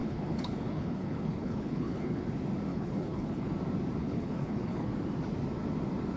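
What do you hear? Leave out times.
Steady cabin noise of a Boeing 787-8 Dreamliner in flight: the even, low engine and airflow noise heard from a seat inside the cabin.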